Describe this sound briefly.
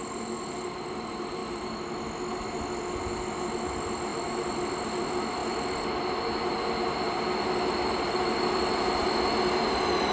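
2TE116 twin-section diesel locomotive approaching under power with a freight train. Its diesel engines run steadily and grow louder as it nears.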